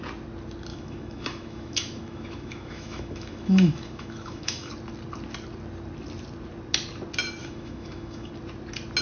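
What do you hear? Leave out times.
Metal chopsticks clinking and scraping against a ceramic bowl as black bean noodles are stirred and picked up, in scattered light clicks. A steady faint low hum runs underneath.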